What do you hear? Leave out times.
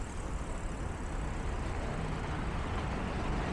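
Road traffic on a city street.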